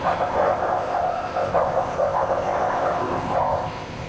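An amplified voice carries over the venue's sound system, with several held, wavering notes.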